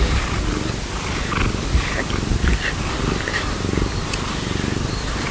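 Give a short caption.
Domestic cat purring steadily while being brushed, with faint scratching of a rubber grooming brush against its fur.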